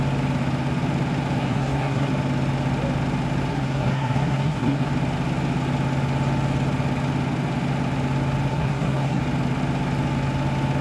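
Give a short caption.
Steady engine hum from idling machinery on an airport apron, a constant low drone with a few fixed tones that does not change.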